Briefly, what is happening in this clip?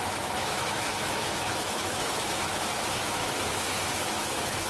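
Wheat-flour malpua batter deep-frying in hot ghee.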